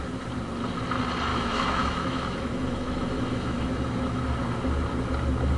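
Subaru Crosstrek rolling slowly along a muddy dirt trail: a steady rumble of tyres and running gear, with water splashing as the front tyre ploughs through a muddy puddle a second or two in.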